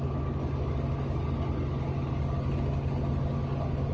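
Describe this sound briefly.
Robinson R44 helicopter heard from inside the cabin while climbing out after takeoff: its piston engine and rotors make a loud, steady drone with a strong low hum.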